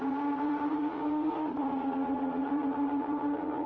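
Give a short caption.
Drag racing motorcycle engine at full throttle.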